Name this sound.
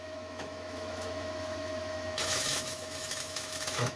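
arc welder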